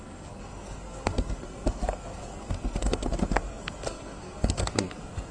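Computer keyboard typing: quick keystroke clicks in three short bursts, about a second in, around two and a half seconds in, and near four and a half seconds in.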